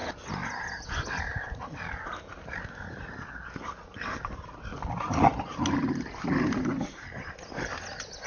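Puppies growling in rough play-wrestling, the growls strongest about four and a half to six and a half seconds in.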